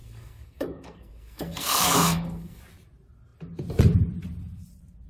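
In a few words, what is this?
cordless drill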